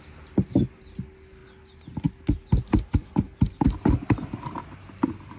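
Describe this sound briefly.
Irregular sharp knocks and taps.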